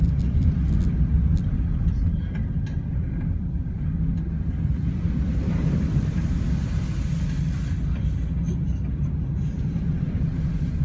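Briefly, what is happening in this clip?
A car's steady low engine and road rumble heard from inside the cabin while driving on a wet road, with a few faint clicks.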